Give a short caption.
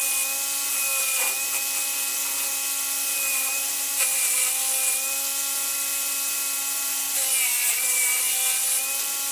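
Corded electric drill clamped to a bench as a makeshift lathe, running steadily with a whine as it spins a round wooden blank.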